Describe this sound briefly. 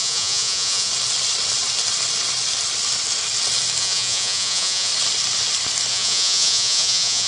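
Slices of marbled beef ribeye sizzling on a hot griddle pan, a steady loud hiss that starts suddenly as the meat is laid down with tongs.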